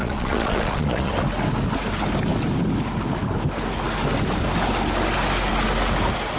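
Water rushing and splashing along the side of a moving boat, with wind buffeting the microphone and a low steady rumble of the boat's motor underneath.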